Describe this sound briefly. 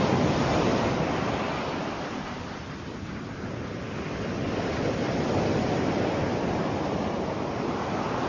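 Ocean surf sound.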